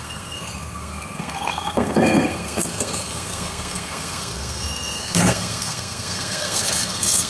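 Leftover rice tipped from a plastic container into a stainless steel pot: mostly quiet, with a few faint clinks and one sharper knock about halfway through, then a silicone spatula starting to stir near the end.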